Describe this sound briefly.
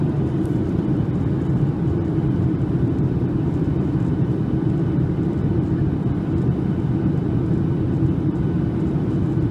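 Steady cabin noise of a Boeing 737-800 in flight: its CFM56 jet engines and the airflow over the fuselage heard from a window seat over the wing. It is a loud, even low rumble with faint steady whining tones above it.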